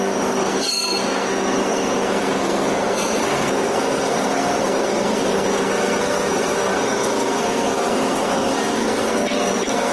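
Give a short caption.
MK-65 screw oil press running steadily while pressing nigella (black cumin) seed, a constant machine hum with a thin, steady high whine over it.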